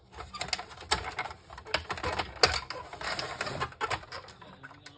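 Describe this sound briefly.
Irregular clicks, taps and knocks of a screwdriver against the plastic parts of an opened Epson L3150 inkjet printer as it is worked on by hand.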